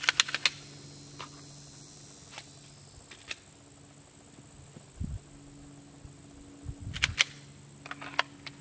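Glock 19 Gen 5 pistol firing: a quick string of sharp cracks in the first second, then a few single cracks and two short clusters of cracks later on.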